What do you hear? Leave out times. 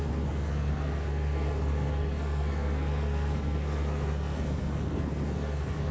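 Ferry under way: a steady low engine drone, with water rushing and churning along the hull.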